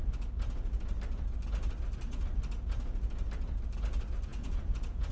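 Old-film noise: a steady low rumble and hiss peppered with irregular crackles and pops, like a worn silent-era film print running.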